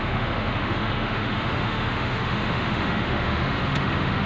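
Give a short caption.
Truck engine running and road noise heard from inside the cab while driving, a steady low drone.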